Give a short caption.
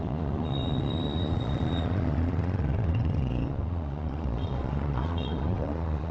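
Wind rushing over the camera microphone and street traffic while riding a bicycle in town, with a few brief high thin tones.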